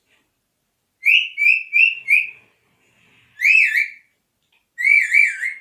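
Indian rose-ringed parakeet whistling: four short, quick notes, then two longer wavering whistles.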